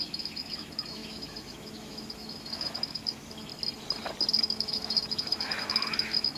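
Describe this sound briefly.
Insects trilling in a steady high-pitched chorus that swells and fades, with a few short rustles and clicks in between.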